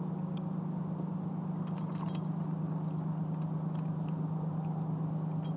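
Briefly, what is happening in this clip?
A steady low hum, with scattered light metallic clicks as a rope ascender and carabiner are handled and clipped on a climbing rope.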